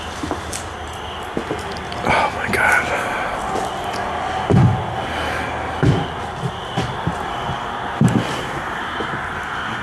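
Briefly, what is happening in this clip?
Footsteps and handling thuds among loose boards and debris.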